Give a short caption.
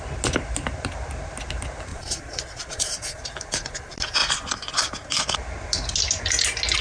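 Small plastic toy parts being handled close up: a few sharp plastic clicks and taps.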